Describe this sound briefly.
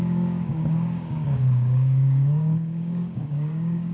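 Two Opel rally cars passing one after the other, engines revving hard. The pitch climbs and drops sharply with each gear change.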